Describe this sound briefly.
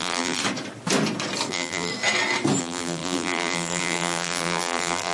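Irregular metallic clanking and rattling, with footsteps knocking on steel decking, as people walk across a metal footbridge onto an open cable-lift platform.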